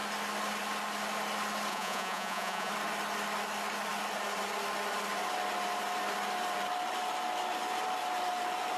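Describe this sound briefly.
Electric stand mixer running fast with its wire whisk, beating a creamed egg-and-powdered-sugar mixture as room-temperature butter is added a little at a time.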